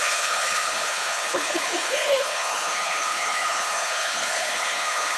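Arçelik hand-held hair dryer running continuously: a steady rush of blown air with a faint, constant whine from its fan motor.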